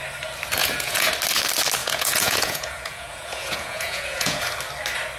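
Foil blind-bag wrapper of a Titans vinyl figure crinkling as it is crumpled in the hand, in a dense run lasting about two seconds from about a second in. A few faint clicks follow near the end.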